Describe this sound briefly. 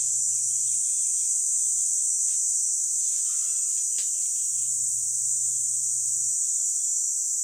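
A steady, high-pitched insect chorus trilling without a break, with a few faint chirps and calls over it.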